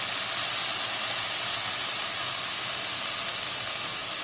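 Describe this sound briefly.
Beef slices and onion rings sizzling as they fry in a pan.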